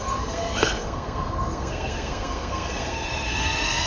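FPV quadcopter motors whining, the pitch gliding up and down as the throttle changes, with a quick sharp rise and fall about a second in. A low rumble of wind runs underneath.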